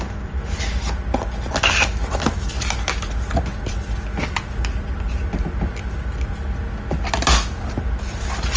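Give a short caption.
A glue stick being rubbed over paper and paper pieces being handled on a cutting mat.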